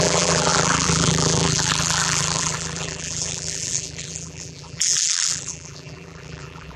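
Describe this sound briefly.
A motor vehicle passing.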